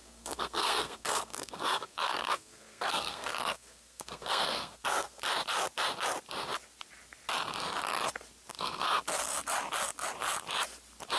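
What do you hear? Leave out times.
Felt-tip marker scratching across lined paper in a run of short handwriting strokes, with brief pauses between characters.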